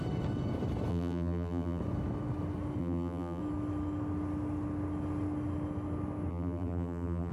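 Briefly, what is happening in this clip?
Low rumble of a ship's engines, with wind on the microphone.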